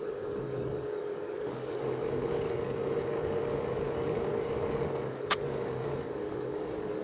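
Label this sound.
milling machine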